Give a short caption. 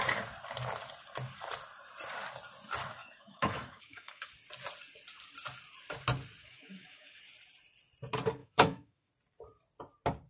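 Spatula scraping and clanking against a wok while crabs and herbs are stir-fried, over a steady sizzle.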